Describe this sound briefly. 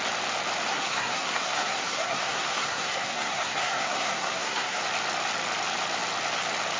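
Rolls-Royce Merlin V12 aero engine running steadily on a test stand, propeller turning, its exhaust coming straight out of short open stacks. The sound is loud and dense, with no change in pace.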